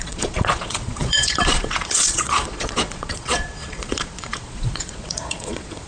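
Close-miked eating sounds: irregular chewing, biting and crunching, with a few light clinks of a spoon against a dish that ring briefly.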